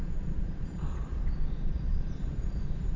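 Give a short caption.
Outdoor forest ambience: a steady low rumble throughout, with faint, scattered high chirps of small birds.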